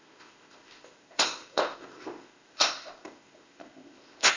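Four sharp clicks at uneven gaps of a fraction of a second to about a second and a half, from a gas stove as a frying pan is warmed over a lit burner.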